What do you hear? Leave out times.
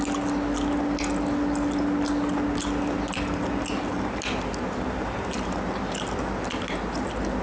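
Close-miked eating of rice and curry by hand: steady chewing and biting, with many short wet mouth clicks and smacks throughout.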